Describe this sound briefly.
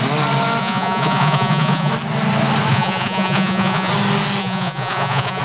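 A pack of Bumblebee-class stock cars racing around an oval track, their engines running hard together. The sound is loud and continuous, with several engine pitches overlapping and shifting as the cars go by.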